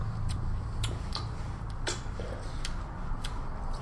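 Scattered light clicks and ticks from a small condiment packet being handled and put down at the table, about eight in all, the loudest about two seconds in.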